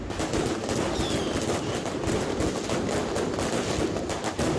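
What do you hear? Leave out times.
Firecrackers and aerial fireworks going off in a dense, unbroken crackle of rapid bangs.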